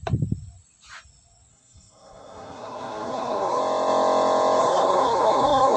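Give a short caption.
Handling thumps and a couple of clicks.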